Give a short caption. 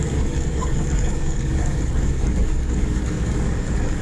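Engine and road noise inside a moving vehicle's cabin: a steady low rumble without breaks.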